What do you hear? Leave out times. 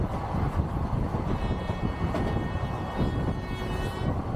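Steady rumble and clatter of a passenger train running at speed, heard from an open coach door.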